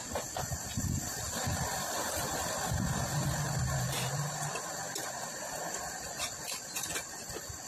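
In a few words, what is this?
heat gun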